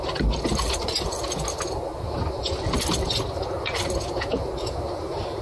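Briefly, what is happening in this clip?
Scattered light metallic clicks and clinks of a hand wrench working the cylinder head bolts on an outboard powerhead.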